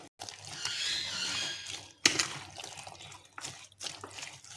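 A spoon stirring a wet mixture of yogurt, chickpeas and shredded vegetables in a plastic bowl, with wet, irregular mixing and stirring sounds.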